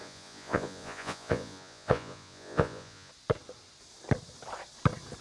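A basketball being dribbled: a run of about nine sharp bounces, one every three-quarters of a second or so.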